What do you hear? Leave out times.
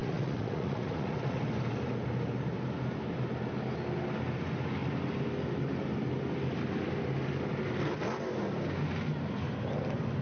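Pack of hobby stock race cars running on a dirt oval.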